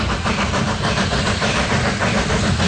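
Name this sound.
steam locomotive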